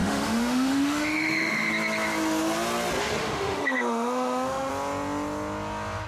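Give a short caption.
Modified hillclimb race cars, several in turn, accelerating hard up a winding road, their engine revs climbing and dropping through gear changes and lifts for the bends.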